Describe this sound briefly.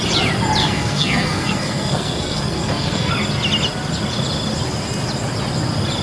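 Outdoor insect chorus: one high, steady insect drone.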